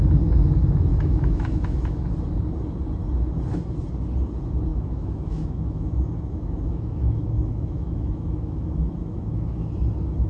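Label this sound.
car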